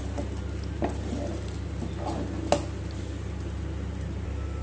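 A spoon stirring and scooping thick khichdi in an aluminium pressure cooker, with a few soft knocks and one sharp knock of the spoon against the pot just under three seconds in. After that only a steady low hum remains.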